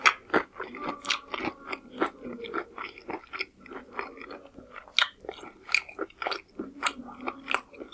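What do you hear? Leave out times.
Close-miked chewing of pulao rice and chicken curry, a steady run of wet mouth smacks and clicks.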